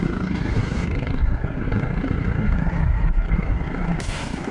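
Gas pressure washer's small engine running steadily. Near the end, a short hiss as the water jet sprays from the wand.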